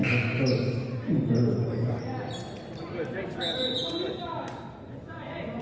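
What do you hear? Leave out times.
Live basketball play on a hardwood gym floor: a ball dribbling and bouncing.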